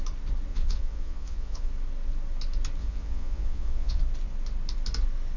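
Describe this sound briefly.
Scattered computer keyboard keystrokes and clicks, a few at a time with pauses between, over a steady low hum.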